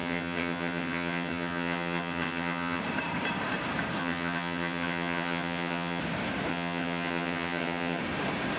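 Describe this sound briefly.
Freight train's covered hopper cars rolling past close by: a loud, steady rumble of steel wheels on the rails, with faint thin high tones running through it.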